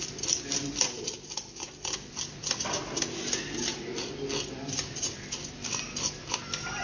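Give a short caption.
A knife blade scraping scales off a whole red fish, giving rapid, irregular scratchy clicks. Water in a plastic tub in a metal sink splashes and drips now and then.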